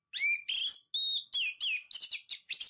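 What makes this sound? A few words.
thrush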